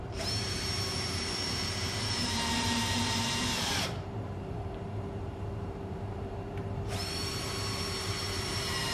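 Cordless drill-driver driving screws through a walnut board into the router table. Its motor whines twice, first for about three and a half seconds and then for about two seconds near the end, over a steady hum that cuts off suddenly shortly before the end.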